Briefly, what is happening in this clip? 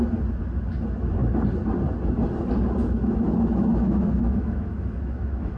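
Inside a JR 381 series limited-express electric train under way: wheels clacking over the rail joints over a steady low rumble.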